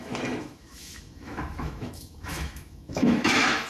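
A toddler eating noodles with plastic training chopsticks from a plastic bowl: a few short mouth and utensil noises, the loudest about three seconds in.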